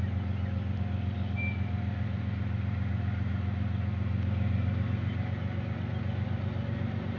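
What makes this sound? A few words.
locomotive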